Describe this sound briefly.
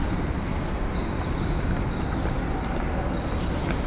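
Strong wind buffeting the camera microphone, a steady low rumble.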